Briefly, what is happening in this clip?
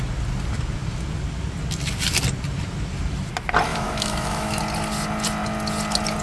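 A knife cutting through a crisp tortilla on a wooden board, a few sharp clicks over a low rumble.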